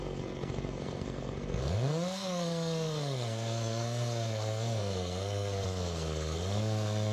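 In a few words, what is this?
chainsaw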